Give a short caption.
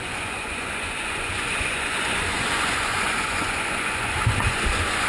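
Whitewater rapids rushing steadily around a kayak.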